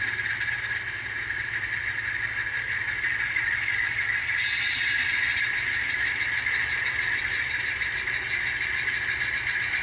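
Alco C420 diesel engine sound from an ESU LokSound decoder, played through the N scale locomotive's small speaker, running steadily as the model moves. A brief hiss joins about halfway through.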